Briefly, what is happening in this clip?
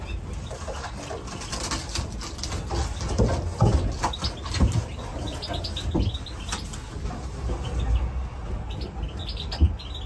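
Small aviary birds, canaries among them, chirping and twittering in short calls, with wing flutters and light knocks on perches.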